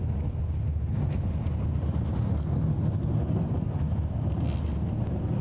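Steady low rumble of a moving public-transport vehicle heard from inside the passenger cabin, with a few faint clicks and rattles.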